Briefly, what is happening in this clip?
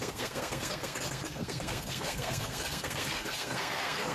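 Gas torch flame hissing steadily while it melts aluminium off an old brake shoe, with frequent small crackles.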